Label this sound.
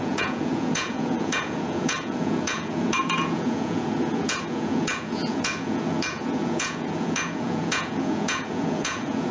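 hammer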